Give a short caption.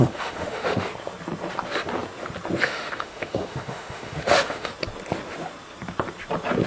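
French bulldog mother licking and nuzzling her newborn puppy: an irregular run of short licking sounds.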